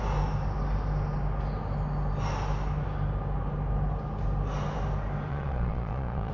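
Forceful breaths, a sharp rushing exhale about every two and a half seconds, three in all, in time with the reps of a kneeling overhead dumbbell press. A steady low hum runs underneath.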